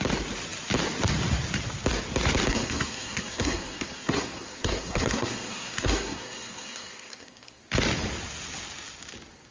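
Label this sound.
fireworks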